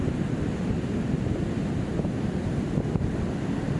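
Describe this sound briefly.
Ocean surf breaking and washing up a sandy beach, a steady rush of noise, with wind buffeting the microphone.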